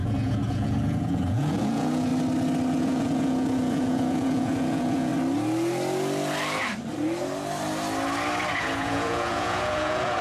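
Car engine at full throttle: it revs up sharply about one and a half seconds in and holds high revs, then climbs again. The pitch drops suddenly once, like a gear change, and climbs once more as the car accelerates hard, with a hiss of tire noise under it in the second half.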